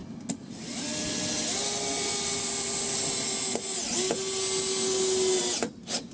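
Bosch cordless drill/driver driving a screw. The motor winds up and then runs steadily for about five seconds, with a couple of brief dips around the middle, and stops.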